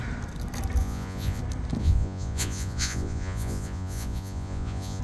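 Beagle puppy nosing and mouthing a plush toy on a fleece blanket: soft rustling with scattered light clicks and taps, a slightly louder tap about halfway through, over a faint low rumble.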